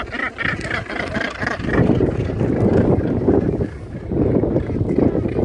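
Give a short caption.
Northern gannet colony calling.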